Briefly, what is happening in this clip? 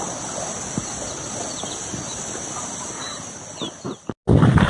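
Open countryside ambience: a steady, high-pitched drone of insects, with faint scattered bird chirps and distant animal calls.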